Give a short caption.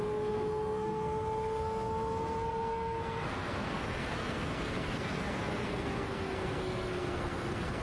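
Race motorcycle engine accelerating hard through the gears.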